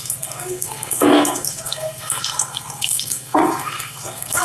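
Mustard seeds sizzling and crackling in hot ghee and oil at the bottom of a pressure cooker, with many small pops and a couple of louder sputters.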